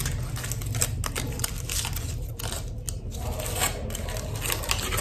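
Chocolate's foil packaging being opened by hand: a run of light crinkles and clicks over a low steady hum.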